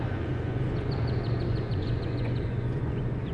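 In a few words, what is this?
crickets and birds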